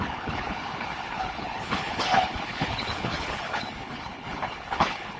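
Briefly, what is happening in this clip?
Moving passenger train heard from an open coach doorway: steady rumble and rattle of the coaches.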